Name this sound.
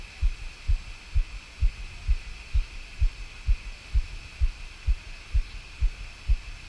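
thumps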